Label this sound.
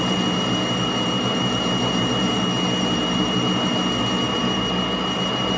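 lathe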